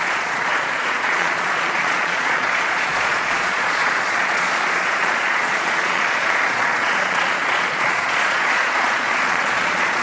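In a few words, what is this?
audience applause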